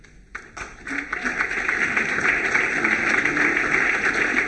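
Audience applauding: after a brief hush and a lone clap about half a second in, the applause builds within a second and then holds steady.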